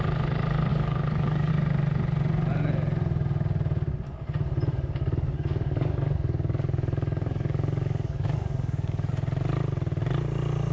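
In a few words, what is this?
vehicle engine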